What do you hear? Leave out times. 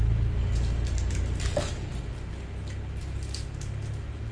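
Chewing and wet mouth sounds of someone eating.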